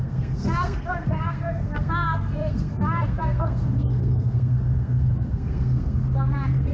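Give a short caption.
A woman's raised, high-pitched voice talking to herself in short phrases, heard at a distance, over a steady low hum of road traffic.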